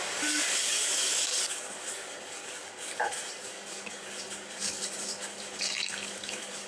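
Thin stream of hot water pouring and trickling faintly into a metal baking tray. About half a second in there is a brief hiss, ending in a sharp click, which is the loudest moment.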